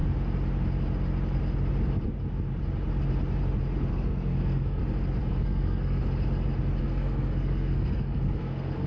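Steady low mechanical hum with an even engine drone and a noisy rumble underneath.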